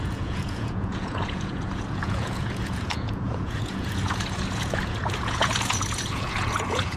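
Water lapping and trickling around a kayak hull over a steady low hum, with a few brief sharp sounds in the last few seconds.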